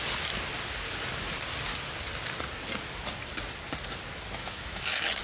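Dry coconut palm fibre and rotted trunk material crackling and tearing as hands pull it apart, with scattered small crackles and two louder tearing rustles near the end.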